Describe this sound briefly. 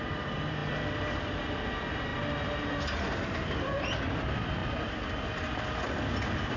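A train running.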